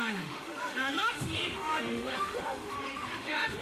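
Speech only: voices talking, with chatter of several people.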